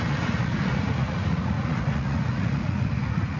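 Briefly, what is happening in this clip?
Business jet's twin rear-mounted Rolls-Royce BR710 turbofans spooling up to takeoff thrust.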